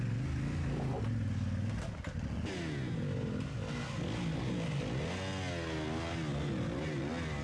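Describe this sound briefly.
Enduro dirt bike engines revving hard at close range, the pitch climbing and falling again and again as the throttle is worked.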